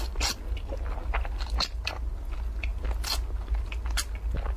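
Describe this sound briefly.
Close-miked eating sounds.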